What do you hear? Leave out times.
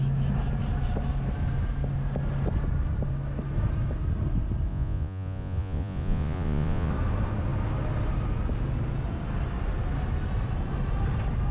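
Steady city street traffic noise with wind on the microphone while riding a bicycle.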